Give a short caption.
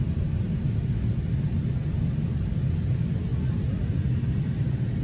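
Steady low rumble inside an airliner cabin during descent: engine and rushing-air noise heard from a window seat, even throughout.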